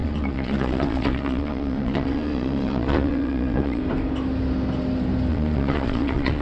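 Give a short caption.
13-tonne tracked excavator's diesel engine and hydraulics running steadily with a constant hum.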